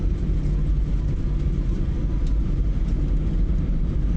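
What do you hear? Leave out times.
Airbus A320 cabin noise during the landing rollout: a loud, steady low rumble of the engines and the wheels on the runway as the airliner slows.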